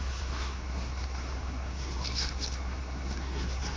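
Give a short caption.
Slime being squeezed and stretched by hand, giving off scattered soft clicks and sticky crackles over a steady low hum.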